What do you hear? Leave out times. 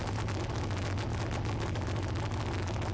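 Trophy truck's engine idling steadily while stopped in the pit, a constant low hum under an even hiss.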